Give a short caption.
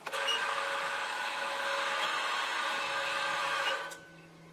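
Boat lift's electric motor running, turning the cable winder spool to wind the lift cable up.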